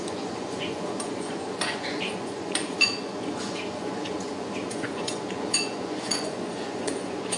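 Cutlery clinking against ceramic bowls and dishes during a meal: a string of sharp, irregular clicks, a few ringing briefly, over steady background noise.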